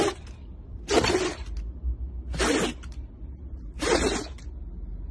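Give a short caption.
A Shiba Inu dog sneezing over and over.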